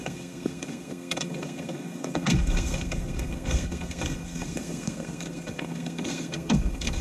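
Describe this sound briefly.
Plastic dash trim bezel on a 2014 Jeep Compass being pried off with a plastic trim tool.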